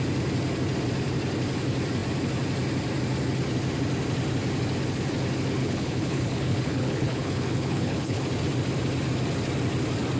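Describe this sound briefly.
Diesel engine of a standing train idling, a loud, steady drone with an even low hum that does not change.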